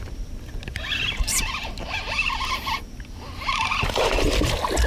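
Spinning rod and reel being handled close to the microphone: irregular scratchy rustling and light clicks, with a few sharper knocks near the end.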